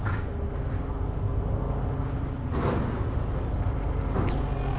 asakusa, tokyo - bamboo sticks, wind, few steps on an empty street
Tokyo, Japan